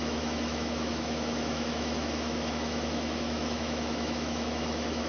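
Bobcat loader's diesel engine running steadily, a constant loud drone with a steady low hum that doesn't rise or fall.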